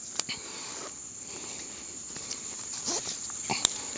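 Crickets trilling steadily on one high note, with a few small clicks and rustles from the climbing tether rope and harness being handled; the sharpest click comes near the end.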